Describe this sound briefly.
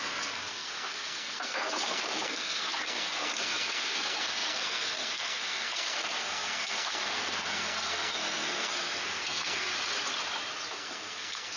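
Water splashing and sloshing in a steel basin as small green fruits are tipped in from a plastic basket and swished around to wash them, with light knocks of fruit and basket.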